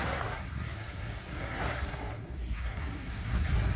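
Wind buffeting the microphone with a steady low rumble, over small waves washing onto the sand about every two seconds.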